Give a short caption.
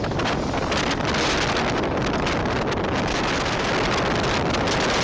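Strong wind buffeting the microphone.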